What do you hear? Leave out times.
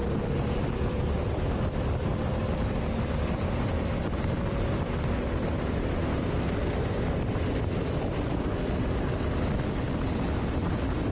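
Go-kart engine heard from on board at racing speed.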